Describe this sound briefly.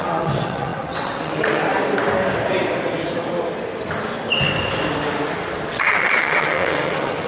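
Table tennis balls clicking on tables and bats from several tables across a sports hall, over a murmur of voices.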